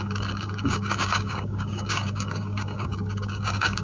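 Soft scratching and rustling as soap flowers are worked into a wicker basket packed with tissue, with two sharp clicks, one just over a second in and one near the end. A steady low hum runs underneath.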